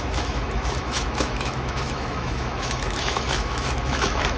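Hands picking at and tearing tape and plastic wrapping off a small cardboard box, with crinkling and scattered small clicks.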